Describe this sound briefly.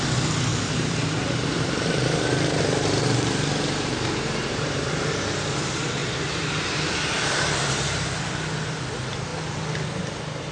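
A steady low motor hum.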